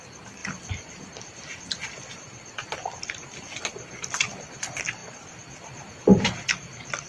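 Soft eating sounds: a person chewing rice and paneer masala, with small mouth clicks and smacks and fingers working rice on a steel plate. One louder knock comes about three-quarters of the way through.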